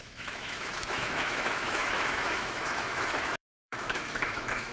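Audience applauding, swelling up in the first half second and holding steady. A brief gap of total silence about three and a half seconds in, after which the applause carries on a little weaker.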